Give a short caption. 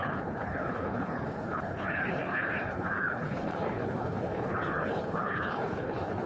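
Crows cawing: several short caws in twos and threes.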